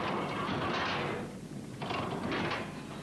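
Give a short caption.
A hand tool scraping and clanking over hot coke and iron in a gasworks retort house.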